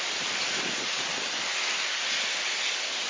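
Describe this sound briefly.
Heavy rain pouring down in a dense, steady hiss, with water gushing from a downspout.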